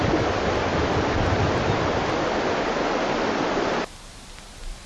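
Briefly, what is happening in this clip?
Rushing creek water.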